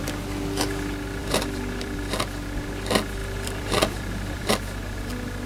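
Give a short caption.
Felting needle stabbing into the wool of a small needle-felted dog's face.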